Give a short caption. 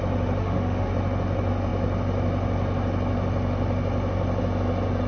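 JCB 3DX backhoe loader's four-cylinder diesel engine running steadily under load as the machine works through mud, its note swelling slightly a few times.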